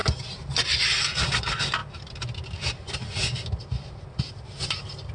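A sheet of paper being folded and creased by hand on a tabletop: soft rubbing and rustling as fingers slide the paper and press the fold flat, with a few short crinkling clicks.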